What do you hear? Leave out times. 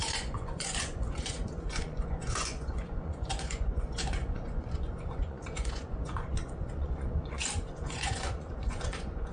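Jindo-mix dog chewing a hard treat: irregular crisp crunches and chomps, now in quick clusters, now spaced out, with no break.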